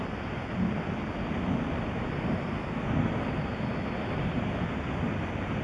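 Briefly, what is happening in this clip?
Steam locomotive (2-8-0) blowing off steam from low on its side in a loud, steady rushing hiss.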